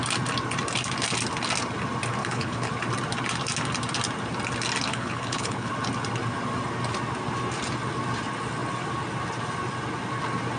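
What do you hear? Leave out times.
Tocino simmering in water in a frying pan.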